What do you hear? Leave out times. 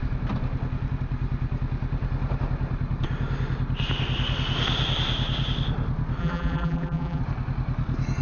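2020 Kawasaki Ninja 650's parallel-twin engine idling steadily.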